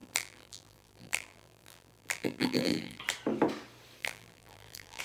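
Fingers snapping in a steady rhythm, about once a second, six snaps in all. A voice is heard briefly between the snaps a little before the middle.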